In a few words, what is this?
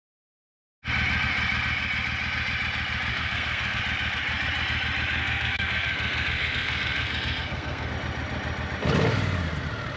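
motorcycle engine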